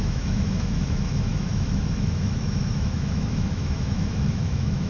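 Steady flight-deck noise inside an Airbus A320: an even low rumble from the aircraft, with a faint high, steady whine above it.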